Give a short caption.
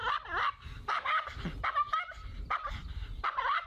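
Maltese bichon barking over and over in rapid, high-pitched yaps, in quick runs of three or four. It is his defensive, fear-driven reaction to a large dog close in front of him.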